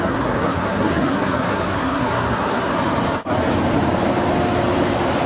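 Steady engine and road noise of a vehicle driving at motorway speed, heard from inside the cab. It cuts out for an instant once, about three and a half seconds in.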